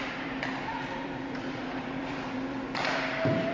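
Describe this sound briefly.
Ice hockey game sounds in an arena: sticks and puck clacking, with occasional thumps off the boards.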